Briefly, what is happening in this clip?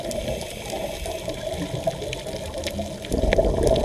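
Underwater recording of a scuba diver's breathing.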